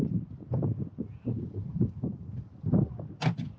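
A moving golf cart on a paved path: uneven low rumbling and thumping of wind buffeting the microphone, mixed with the cart's rattles and knocks, and one sharp click about three and a half seconds in.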